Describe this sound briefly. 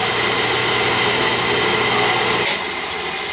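Harbor Freight reversible electric motor running steadily with a hum and whine, just wired for forward and reverse.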